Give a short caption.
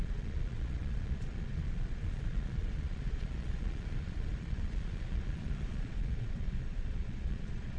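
Toyota Yaris heard from inside the cabin at low speed: a steady, low engine and tyre rumble.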